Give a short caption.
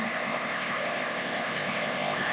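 Valtra T193H tractor's six-cylinder diesel running under load as it pulls a McHale V660 round baler picking up cut grass, together with the baler's working noise.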